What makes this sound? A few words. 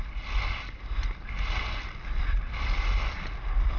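skiing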